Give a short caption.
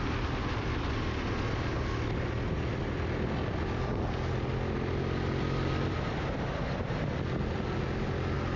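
Go-kart engine running hard at racing speed, heard close up from the kart itself, its whine rising and falling several times as the driver accelerates and lifts through the corners.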